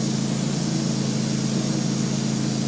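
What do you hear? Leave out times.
Sawmill engine running steadily under load as the mill cuts through a large white oak log squared into a beam.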